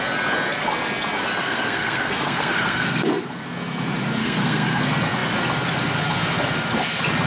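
Barbershop room noise with one sharp click about three seconds in, followed by a steady low hum.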